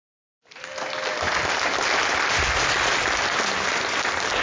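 Audience applauding, starting about a second in and easing off slightly toward the end.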